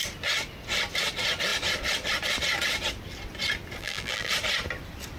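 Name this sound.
hand saw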